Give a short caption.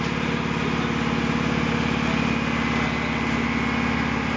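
Cab of the ÖBB 1020 electric locomotive at a standstill: its machinery, the cooling blowers and transformer, hums steadily with several held tones.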